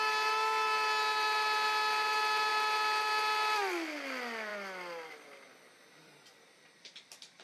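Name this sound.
electric motor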